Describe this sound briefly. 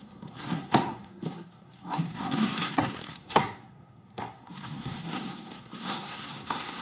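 Masking tape being peeled off the border of a painted canvas: a dry crackling peel in two longer stretches with a few sharp clicks.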